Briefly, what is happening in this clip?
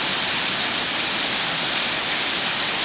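Heavy rain pouring steadily onto sodden ground and puddles, an even, unbroken hiss.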